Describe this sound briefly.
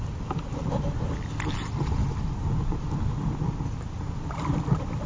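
Lake water sloshing as a long-handled sand scoop is worked through the water and into the bottom, with a few faint knocks over a steady low rumble.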